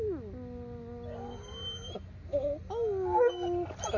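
A Dogo Argentino whining and howling in long, wavering, drawn-out tones that rise, hold and fall, with one louder, sharp cry a little past three seconds in.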